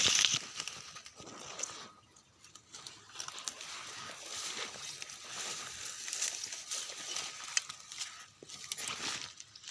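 Dry leaf litter and brittle undergrowth rustling and crackling irregularly with many small snaps, as someone moves through and handles the dry brush.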